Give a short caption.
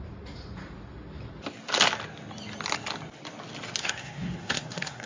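Plastic food packaging crinkling and clicking as it is handled. A louder run of crinkling and knocking comes as rice cakes are tipped from a plastic bag into a stainless steel pot.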